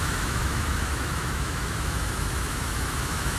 Tempelhofer Feld, Berlin, Deutschland - summer evening wind
nice and sometimes strong summer evening breeze
(Sony PCM D50, DPA4060)
Berlin, Germany, July 2014